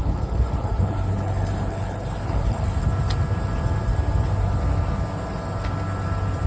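A steady low rumble with a continuous hum of several fixed tones, like a running motor or engine.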